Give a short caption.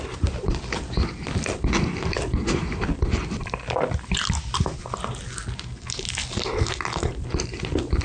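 Close-miked eating of sweet bread.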